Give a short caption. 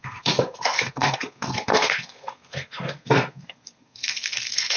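Hands unwrapping and opening a sealed box of hockey cards: a run of short crinkles, rips and rustles of plastic wrap and cardboard.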